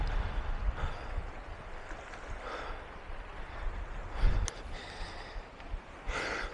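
A person breathing hard from the effort of climbing over boulders, a few heavy breaths a couple of seconds apart. Wind rumbles on the microphone at the start, and there is a thump about four and a half seconds in.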